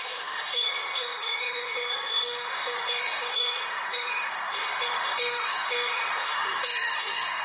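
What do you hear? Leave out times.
Many metal sheep bells clanking and jangling irregularly as the flock moves.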